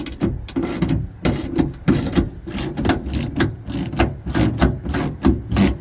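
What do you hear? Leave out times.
Ratchet wrench with a 10 mm socket clicking as it backs out the screws that hold a rear wiper motor.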